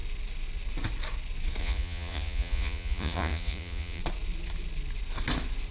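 Handling noise from colourful plastic storage drawers being pulled open and rummaged through: scattered light clicks and knocks of plastic, about seven of them, the sharpest about five seconds in, over a steady low rumble.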